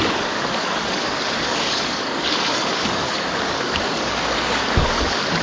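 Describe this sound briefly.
Fast river water rushing and splashing around a whitewater kayak, with the paddle blades dipping and splashing in the current. A few dull knocks break through now and then.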